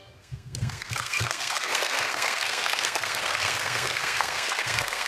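Audience applause, breaking out about a second in as the last notes die away and then going on as steady, dense clapping from many hands.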